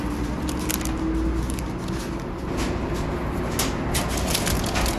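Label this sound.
cookie cutter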